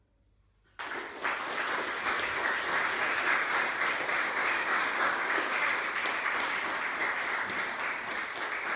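About a second of near silence, then an audience suddenly breaks into steady applause at the end of the performance.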